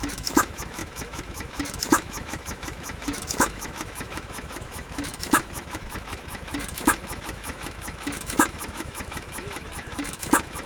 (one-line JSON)
{"title": "Back Ln, York, UK - Ryedale Show ... static engine ...", "date": "2017-07-25 12:20:00", "description": "Static engine ... pre WW1 Amanco open crank hit and miss general machine ... used to power farm machinery or as a water pump ...", "latitude": "54.25", "longitude": "-0.96", "altitude": "50", "timezone": "Europe/London"}